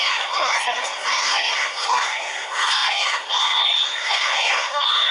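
Danjiri rope pullers, many of them children, chanting together in short rhythmic shouts, about two a second, as they run hauling the float. A shrill whistle sounds twice in the second half.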